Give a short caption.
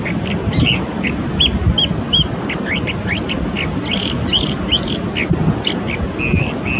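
California thrasher singing: a long, varied run of short phrases of quick notes, with brief gaps between the phrases.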